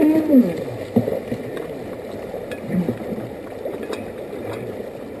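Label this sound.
RC jet boat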